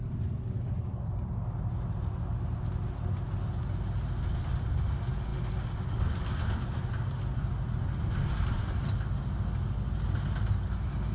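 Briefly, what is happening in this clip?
Route bus engine humming steadily, heard from inside the bus as it drives along.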